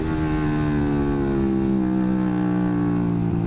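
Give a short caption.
Suzuki GSX-R150's single-cylinder engine running through a WRX GP5K1 aftermarket full-system exhaust while riding.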